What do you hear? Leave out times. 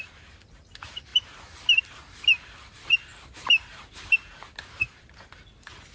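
Hand brace drill being cranked, its bit grinding and rubbing.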